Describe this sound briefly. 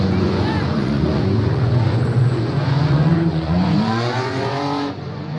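Several demolition derby cars' engines revving and running together, their pitch rising and falling over and over as the cars drive and manoeuvre.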